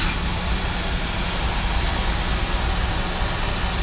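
Steady hiss of air over a low hum from a Philips V60 non-invasive ventilator running in BiPAP (S/T) mode, its blower keeping up a continuous flow that leaks out of the unsealed circuit at about 53 litres a minute.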